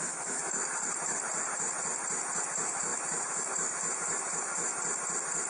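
Model horizontal mill engine (Stew Hart's "Dads & Lads" design) running steadily, beating out a rapid, even rhythm with a light mechanical rattle.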